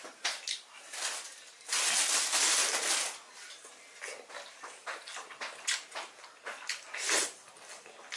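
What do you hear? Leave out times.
Close-up eating sounds: wet chewing and lip-smacking clicks from a person eating grilled chicken by hand.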